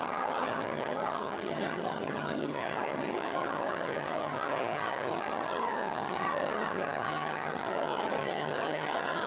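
Chatter of many people talking at once, a steady, indistinct hubbub of overlapping voices with no single speaker standing out.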